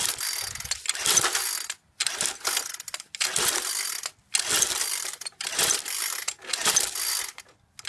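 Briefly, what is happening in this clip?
Troy-Bilt gas edger engine being cold-started.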